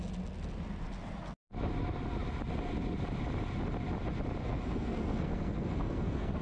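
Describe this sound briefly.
Steady wind noise buffeting the microphone of a camera moving with a bicycle at speed.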